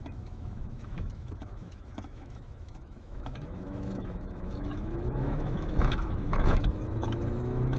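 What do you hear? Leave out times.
Car engine and road noise heard from inside the cabin, a steady low rumble.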